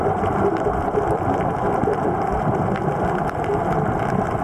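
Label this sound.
underwater ambience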